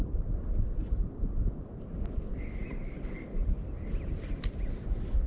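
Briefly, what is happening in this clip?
Wind buffeting the microphone.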